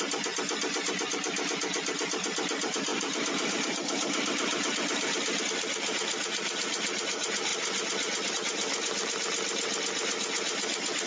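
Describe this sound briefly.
Diesel injector test stand running a Caterpillar 3412E HEUI injector: a steady pump drone with the injector firing in a rapid, even ticking.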